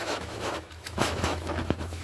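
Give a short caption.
Footsteps scuffing along a drain tunnel floor, with clothing rustle and a steady low hum underneath.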